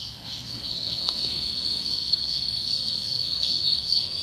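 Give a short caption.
A group of ducklings peeping: a dense stream of rapid, high-pitched peeps that grows louder and softer in stretches.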